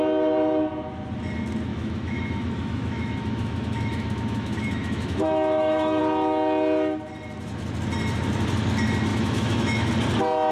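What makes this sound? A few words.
train horn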